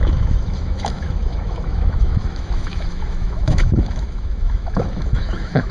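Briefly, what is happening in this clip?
Paddles working creek water: splashing and dripping from the strokes, with a few sharp knocks, over a steady rumble of wind on the microphone.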